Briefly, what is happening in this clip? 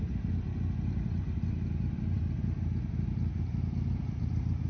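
1966 Corvette's 396 big-block V8 idling with a steady low rumble.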